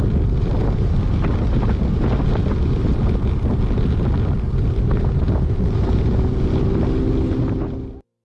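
Wind buffeting the microphone while riding a bicycle on the road, a loud steady rush with constant gusty crackle. A faint steady tone joins about five seconds in, and everything cuts off abruptly about eight seconds in.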